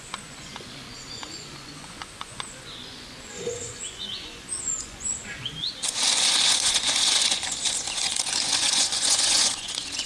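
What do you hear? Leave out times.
Small birds chirping in the background, with a few scattered clicks.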